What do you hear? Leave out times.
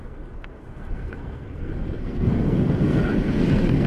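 Wind buffeting the microphone of a camera on a paraglider in flight.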